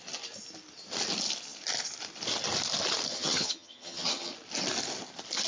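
Plastic bag crinkling and rustling in a string of loud bursts as a cat plays in it, starting about a second in and stopping shortly before the end.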